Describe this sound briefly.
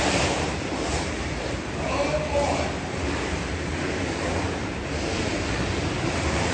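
Several motocross bikes revving and running around an indoor arenacross track, their engine notes rising and falling over steady, echoing arena noise.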